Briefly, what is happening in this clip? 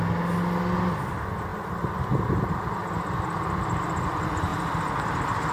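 Ford rescue truck driving up and past.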